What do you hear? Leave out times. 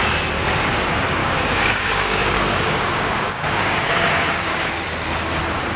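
Steady road traffic noise with motor-vehicle engines running close by.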